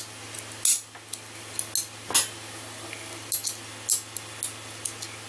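Scattered sharp metallic clicks and taps, a dozen or so, the loudest about half a second in: a fidget spinner's metal cap being pressed against its small press-fit bearing to push the bearing out.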